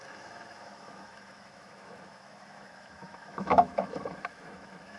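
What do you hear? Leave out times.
ATV engine running steadily as the quad pushes through thick brush.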